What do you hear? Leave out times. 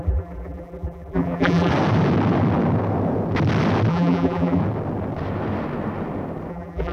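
Artillery barrage: five heavy blasts, each rolling off into a long rumble.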